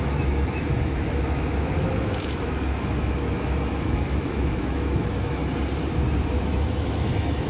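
Engines of eight-wheeled armoured vehicles driving past in a column: a steady, deep rumble with a faint steady whine. A brief click about two and a half seconds in.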